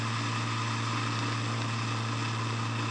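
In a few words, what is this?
vehicle engine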